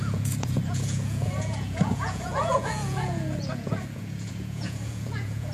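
A horse whinnying about one and a half seconds in: a long call that falls in pitch, over a steady low hum, with short bird calls and a sharp knock.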